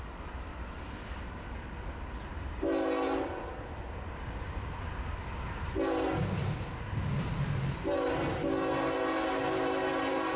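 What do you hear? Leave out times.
Approaching freight locomotive horn, a GE ES44DC's, sounding a series of blasts at a grade crossing: mostly long blasts with two short ones, the last one long, as the train nears. A crossing bell rings through the first part.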